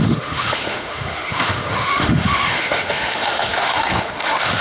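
Radio-controlled trail truck's motor and gears whining faintly, with scattered clicks and knocks as it works over the course.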